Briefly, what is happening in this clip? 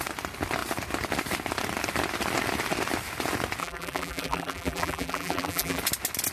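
Heavy storm rain falling steadily on a tent's flysheet, heard from inside the tent.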